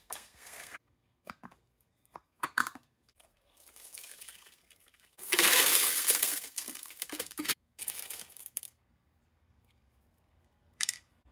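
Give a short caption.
Ceramic tumbling media rattling and clattering together with small cut metal pieces in a rotary tumbler's rubber jar and in a tray: several separate rushing, gravelly bursts with quieter gaps between, the sound of the pieces having their edges softened and being sifted out.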